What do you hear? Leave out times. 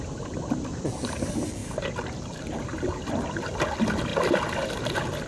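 A hooked blue catfish splashing and thrashing at the surface as it is reeled in alongside the boat, water splashing and dribbling around it and the planer board.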